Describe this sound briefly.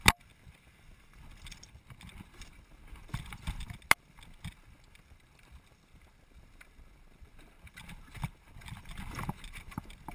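Mountain bike descending a rocky dirt trail, heard through a handlebar-mounted camera: tyres rumbling over dirt and stones, with irregular sharp clatters and knocks from the bike's frame, chain and suspension as it hits rocks.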